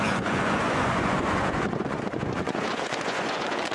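Road and wind noise of a vehicle travelling at highway speed, a steady rush. About two seconds in it changes to ragged wind buffeting on the microphone.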